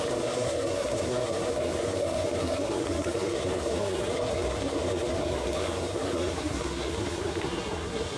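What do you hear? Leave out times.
GE 15 kg top-load washing machine in its final spin with a load of towels.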